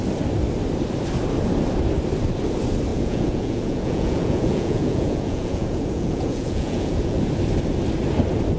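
Wind blowing across the camera's built-in microphone over choppy sea waves: a steady, low rushing noise.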